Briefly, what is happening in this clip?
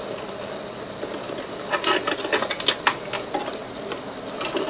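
A cockatiel climbing the bark-covered wall of a wooden birdhouse, gripping the wood with quick scratchy clicks.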